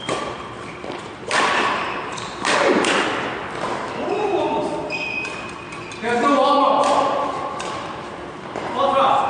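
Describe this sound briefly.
Badminton racket strikes on a shuttlecock.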